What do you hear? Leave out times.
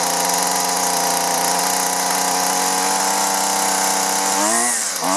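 Husqvarna 128LD string trimmer's two-stroke engine pull-started with the choke on: a few quick pulls on the starter cord.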